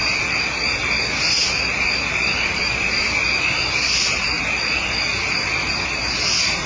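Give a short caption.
Crickets trilling steadily at night.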